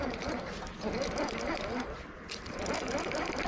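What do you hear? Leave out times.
Baitcasting reel clicking in rapid runs while a hooked catfish is fought on the rod.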